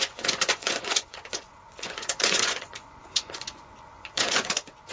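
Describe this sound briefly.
Plastic snack bag crinkling and rustling as it is handled and turned over, in irregular bursts with short pauses between.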